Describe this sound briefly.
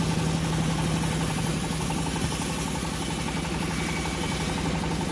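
Homemade bandsaw mill running, its blade ripping lengthwise through a teak log.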